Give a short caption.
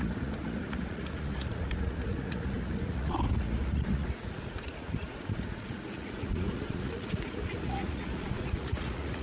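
Wind rumbling on the microphone.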